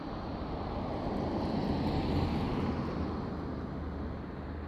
Sound effects > Vehicles
tampere car14
car passing by near Tampere city center
car, vehicle, automobile